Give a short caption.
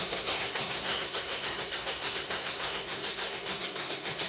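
Puffing Billy Railway's narrow-gauge NA-class steam locomotive 14A working past with a fast, rhythmic exhaust beat.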